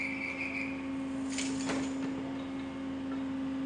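Steady machinery hum in an aircraft carrier's hangar bay. A high, held tone sounds for about the first second, and a short hiss with a knock comes about two seconds in.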